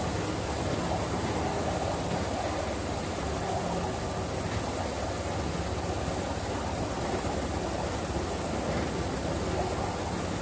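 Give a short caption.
Miniature railway Class 31 replica locomotive running along the track, a steady mix of engine and wheel-on-rail noise heard from the cab.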